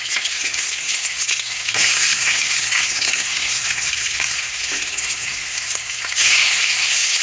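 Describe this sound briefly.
Sliced red onions frying in hot oil in an aluminium kadai.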